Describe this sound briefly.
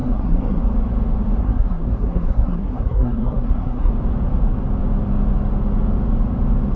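Car driving on a road: steady engine and tyre rumble, the engine tone drifting slightly up and down.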